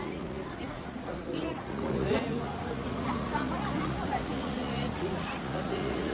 Soundscapes > Urban
20251114 MuralCarmel Voices Humans Cars Commercial Noisy Complex
Cars, Commercial, Humans, Voices, Noisy, Complex